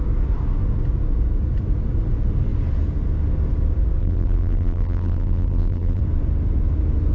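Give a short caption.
Suzuki Alto Lapin kei car driving on a paved road, heard from inside the cabin: a steady, loud low rumble of engine and road noise.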